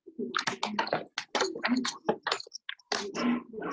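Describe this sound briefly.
Irregular clicks and taps in uneven clusters with short pauses, like typing on a computer keyboard and clicking a mouse.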